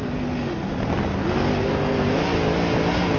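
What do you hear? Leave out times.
Limited late model dirt race car's V8 engine heard from inside the cockpit at racing speed, its pitch rising and falling again and again as the driver accelerates and lifts.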